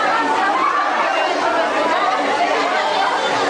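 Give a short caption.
Crowd chatter: many people talking at once, a continuous din of overlapping voices with no single speaker standing out.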